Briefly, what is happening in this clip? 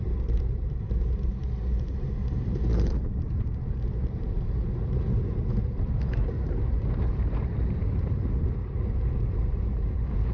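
Wind rushing over the microphone of a camera on a racing bicycle at about 27 mph, a steady low rumble.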